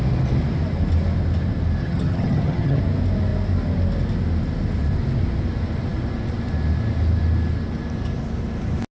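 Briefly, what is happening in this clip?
Scania K230UB bus heard from inside the passenger saloon while under way: the rear-mounted diesel engine rumbling, with the ZF Ecomat automatic gearbox's whine rising and falling as the bus pulls away and changes gear.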